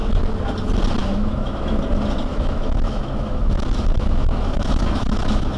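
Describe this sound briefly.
Mercedes-Benz Citaro city bus idling at a stop, a steady low engine drone with a held hum.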